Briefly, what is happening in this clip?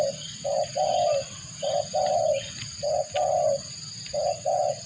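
Spotted dove cooing.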